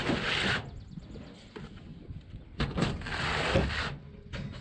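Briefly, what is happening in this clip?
Trowel scraping mortar up over wire lath as a parge coat is spread.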